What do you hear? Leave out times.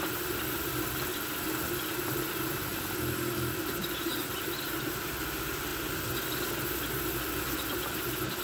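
Voron V2.4 3D printer printing at high speed: its stepper motors and cooling fans run with a continuous mechanical hum and whir that shifts slightly as the toolhead moves.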